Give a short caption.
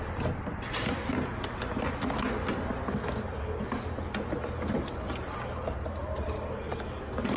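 Plastic battery tray being fitted into a car's engine bay by hand, with tools handled nearby: scattered knocks and clicks over a low steady hum.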